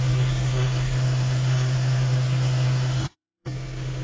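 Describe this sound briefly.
GAC GS4 petrol engine held at a steady fast idle of about 4000 rpm in Park, a constant drone, revved to bring it up to temperature while it is checked for overheating.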